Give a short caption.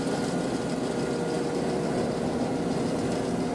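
Marine travel lift's engine running steadily with a constant hum while the lift lowers a boat in its slings into the water.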